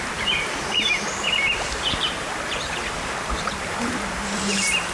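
Creek water running steadily, with short high bird chirps scattered through.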